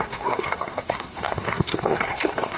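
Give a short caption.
Close-miked eating of jjamppong jjageuli, a spicy seafood noodle stew: continuous wet chewing and smacking mouth sounds.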